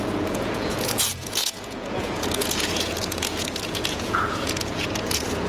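A small packet of fishing swivels crinkling and crackling as it is handled and opened, over a steady low hum in the room.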